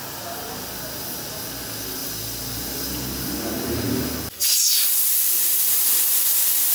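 Small gas-cylinder burner flame rumbling low under a pressure cooker. About halfway through, a loud, steady steam hiss starts suddenly from the cooker's vent pipe, with its weight off, and drowns out the flame.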